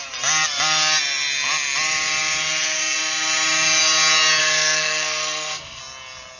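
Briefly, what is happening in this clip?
Small two-stroke engine of a GoPed kart revving up and down several times.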